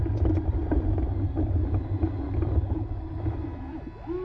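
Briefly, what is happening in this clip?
Radio-controlled model construction machines working.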